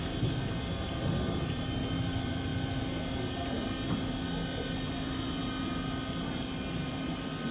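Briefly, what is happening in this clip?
Flat rice-flour crackers deep-frying in a large wok of hot oil: a steady, loud sizzle and bubbling.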